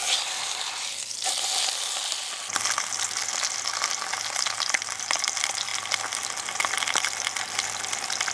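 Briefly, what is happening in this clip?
Prime rib roast searing in hot olive oil in a preheated cast-iron camp Dutch oven over charcoal.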